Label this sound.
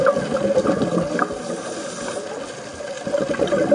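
scuba regulator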